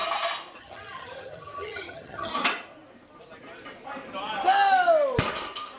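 Iron barbell weight plates clanking as they are handled and loaded: three sharp metallic hits, about half a second in, in the middle and near the end, among voices.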